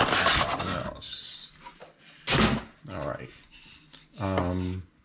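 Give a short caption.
Unboxing handling: a metal computer dock being worked out of a foam insert in a cardboard box and turned over in the hands. Irregular rubbing, scraping and rustling of foam, cardboard and metal, in uneven bursts with short pauses.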